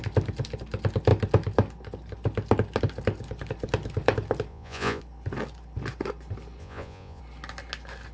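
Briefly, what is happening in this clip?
Plastic spatulas tapping, chopping and scraping a freezing cream-and-cheese mixture on the chilled metal plate of a home ice-pan maker, in irregular clicks and scrapes.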